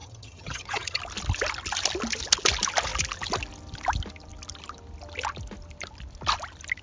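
Shallow water splashing and trickling in irregular strokes as a hand releases a small trout.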